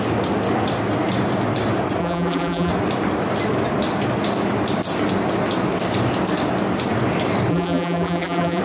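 A speed jump rope ticking lightly against the floor with each fast turn, about three ticks a second, with one louder click about halfway, over a steady background hiss.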